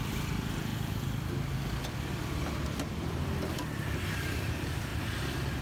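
A small engine running steadily with a low hum. A few sharp clicks come around the middle, while a drink cup is pressed and sealed in a lever-operated cup sealer.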